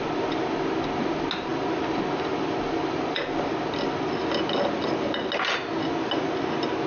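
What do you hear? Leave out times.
A butter knife clinking and scraping against an aluminium bait injection mould as it pries the mould halves apart: a few sharp single metallic clinks.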